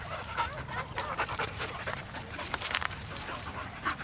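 Two dogs play-wrestling: a quick run of short scuffles and mouthing noises, with a few brief dog vocal sounds among them.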